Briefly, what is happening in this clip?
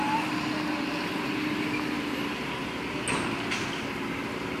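Steady engine hum.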